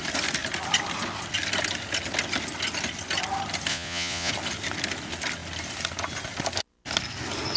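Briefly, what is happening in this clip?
Hooves of a draft team pulling a plow, clopping irregularly, with scattered sharp clicks and clinks from the harness and rigging.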